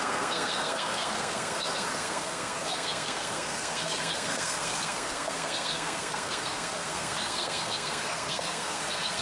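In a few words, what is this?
chirping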